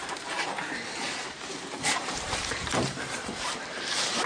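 Three short handling knocks and scuffs, spaced about a second apart, over a steady outdoor hiss as a Canot Grand-Mère canoe is hoisted and settled onto a portager's shoulders.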